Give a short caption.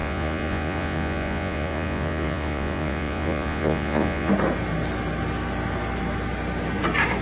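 Steady hum of workshop machinery with a few faint steady tones, broken by several light knocks and clicks as small cut parts are handled over the router's table.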